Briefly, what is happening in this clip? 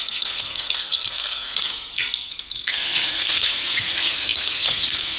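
Goat meat on the bone sizzling as it is stir-fried in a wok with freshly fried spice paste, with a spatula clicking and scraping against the pan.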